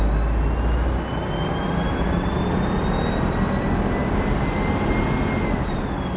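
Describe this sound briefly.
Volvo B10M bus under way, heard from inside: the low drone of its THD102KF straight-six diesel with a high transmission whine from the Voith DIWA automatic gearbox. The whine rises and falls with road speed and drops suddenly in pitch a few times.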